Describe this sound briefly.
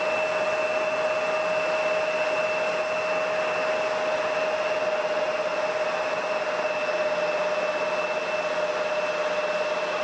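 Jet airliner engines running, a steady two-toned whine over a broad rushing hiss that eases slowly in loudness.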